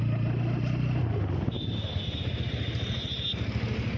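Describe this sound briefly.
Bajaj Pulsar P150's single-cylinder engine running steadily as the bike pulls away and rides along the road, heard from the rider's seat over a haze of road and wind noise.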